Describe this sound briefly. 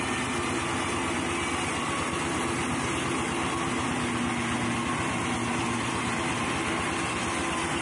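Homemade band sawmill running steadily while a teak log is pushed through its blade.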